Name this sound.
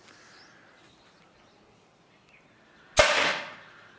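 air cannon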